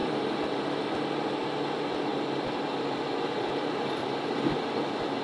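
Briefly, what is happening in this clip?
Ponsse Elephant King forwarder running steadily as it works its loading crane.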